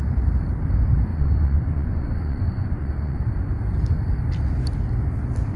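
Wind buffeting the microphone as a steady, uneven low rumble. A faint thin high whine fades out about halfway, and a few faint ticks come near the end.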